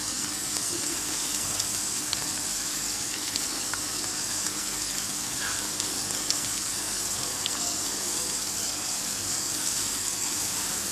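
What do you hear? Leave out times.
Nigella-seed pakoras deep-frying in hot oil in a kadai, being fried until crisp: a steady high sizzle with scattered small crackles.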